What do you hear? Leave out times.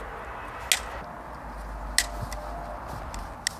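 Rotary leather hole punch pliers clicking shut through thin leather, each click a hole punched. Three sharp clicks, the last after a longer gap.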